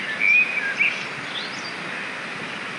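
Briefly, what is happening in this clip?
Outdoor ambience of songbirds chirping and calling in short scattered phrases over a steady background hiss.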